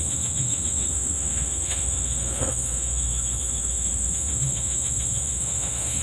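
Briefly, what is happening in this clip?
Steady, high-pitched chorus of insects, with a low rumble underneath.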